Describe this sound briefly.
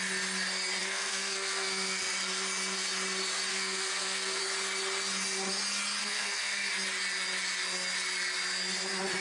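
Electric random orbital sander running steadily while sanding back a painted bus roof: a constant motor hum with the rasp of the abrasive pad on the paint. The pitch sags slightly a couple of times.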